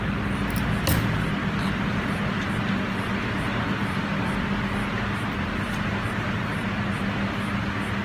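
Steady background hum and hiss, with one sharp tap about a second in, as craft foam and scissors are handled on a table.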